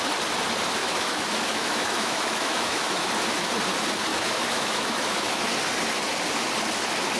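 Rocky stream rushing and splashing over boulders, a steady loud rush of water that cuts off abruptly near the end.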